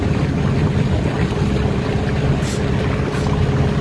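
A small boat's motor running steadily at low speed, a low even hum under the rush of water and wind, with two brief hisses in the second half.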